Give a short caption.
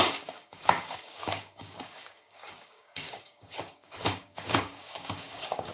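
Wooden spatula pressing and scraping a layer of sticky caramel-peanut brittle flat in a metal baking tray.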